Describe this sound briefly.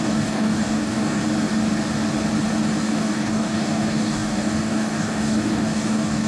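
Light rail vehicle standing at its terminus with its onboard equipment running, a steady hum with one strong low tone and fainter higher tones, unchanging throughout.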